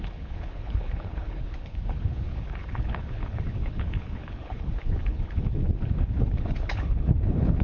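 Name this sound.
wind noise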